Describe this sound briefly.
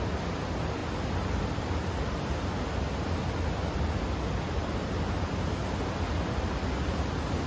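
Water rushing over an indoor sheet-wave surf simulator: a steady, unbroken rush with a low rumble underneath.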